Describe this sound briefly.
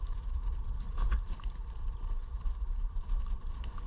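iScooter E9D electric scooter riding at a steady speed: heavy wind rumble on the microphone, with a steady whine held throughout.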